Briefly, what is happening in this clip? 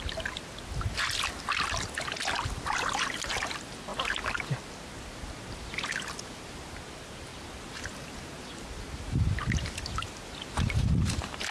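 Hands and bare legs splashing and sloshing in shallow muddy water while groping for fish, in irregular bursts of dribbling and trickling water.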